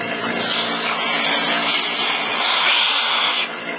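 Air hissing into an open teat cup of a goat milking machine as the cup is worked onto the teat: the vacuum leaks until the cup seals. The hiss starts under a second in and stops shortly before the end, over the steady hum of the vacuum pump.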